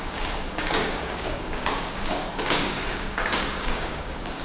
Slovenska ulica, Maribor, Slovenia - stairs, descending, steps